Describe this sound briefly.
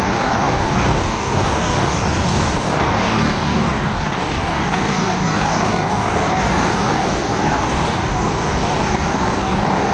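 Go-kart running at racing speed, a loud continuous motor note whose pitch slowly rises and falls several times as it speeds up and slows.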